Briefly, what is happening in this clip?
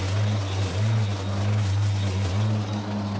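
Battery-powered lawn mower running as it cuts thick, overgrown grass, a steady electric motor and blade hum.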